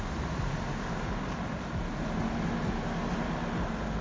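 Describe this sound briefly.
Off-road vehicle driving.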